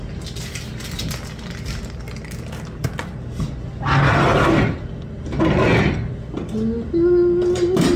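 Block of Parmesan being scraped by hand across a metal cheese grater: light scratchy strokes, then two louder rasping swells about four and a half and six seconds in. A short wavering, hum-like tone sounds near the end.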